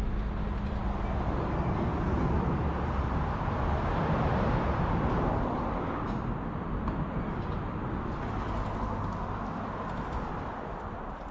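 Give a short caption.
Wind rushing over the microphone of a bicycle-mounted camera while riding, over road traffic.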